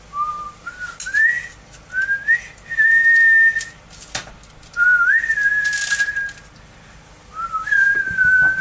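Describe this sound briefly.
A person whistling a slow tune in phrases of held notes with short slides between them, with a few sharp knocks now and then.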